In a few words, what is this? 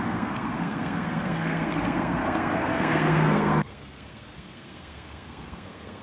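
car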